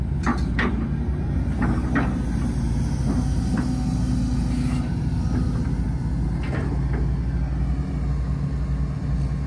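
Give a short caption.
Hitachi ZX130-5N excavator's diesel engine running steadily under load as the hydraulics work the boom, bucket and thumb, with occasional sharp knocks.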